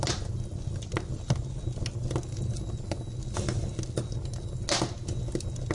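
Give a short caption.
Burning wood crackling: sharp, irregular pops and snaps, a handful much louder than the rest, over a faint low rumble.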